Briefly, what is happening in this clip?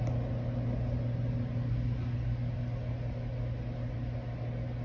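Steady electric fan running: an even low motor hum with a soft wash of air.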